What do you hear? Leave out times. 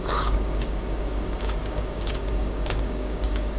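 Scattered computer mouse and keyboard clicks, a few spread irregularly, over a steady low hum.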